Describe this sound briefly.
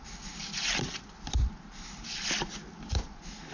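A stack of 1991 Pacific cardboard football cards being flipped through one by one in the hands: a soft papery swish as each card slides off the stack.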